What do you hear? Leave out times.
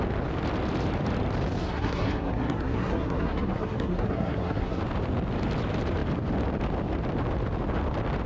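Motorcycle riding at freeway speed: loud, steady wind rushing over the microphone, with engine, tyre and traffic noise underneath.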